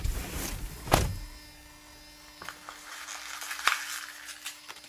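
Car door shutting with a heavy thud about a second in, after a moment of low rumbling movement, followed by a few light clicks and knocks.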